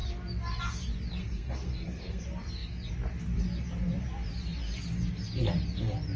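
Birds chirping over and over: many short, high chirps that each drop quickly in pitch, over a steady low hum.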